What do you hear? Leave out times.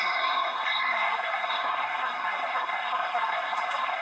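Model-railway sound decoder playing a diesel engine idling through a tiny speaker, thin and steady with no deep bass. Several short metallic clicks and clanks sound over it.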